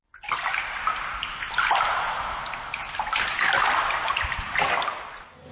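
Water splashing and trickling, with a scatter of drips and a few louder splashes. It starts just after a moment of silence and fades out near the end.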